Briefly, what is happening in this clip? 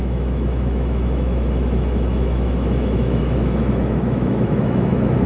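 Steady low drone of an ATR 72-200's twin Pratt & Whitney PW124B turboprop engines and propellers, heard inside the passenger cabin in flight.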